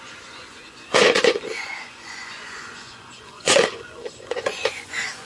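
Toy blocks clattering into a plastic bucket: two loud clatters, about half a second in and near the middle, each a quick run of knocks, then a few lighter knocks near the end.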